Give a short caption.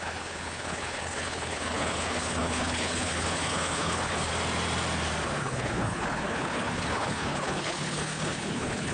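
Road vehicles driving by: an Isuzu minibus's engine running as it passes.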